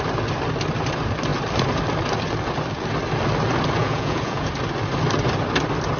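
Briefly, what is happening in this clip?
Heavy downpour, rain hitting the window glass, with frequent sharp ticks of drops striking close by.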